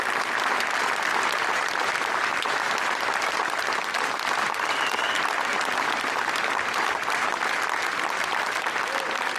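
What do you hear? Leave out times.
Crowd applauding with steady, dense clapping.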